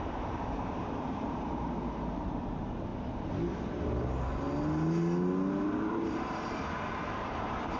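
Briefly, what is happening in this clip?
BMW F80 M3's twin-turbo inline-six through an M Performance titanium exhaust, driven along a winding road over steady tyre and wind noise.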